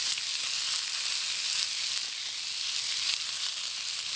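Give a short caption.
Masala-coated catfish pieces frying in oil on a griddle over a wood fire: a steady sizzling hiss.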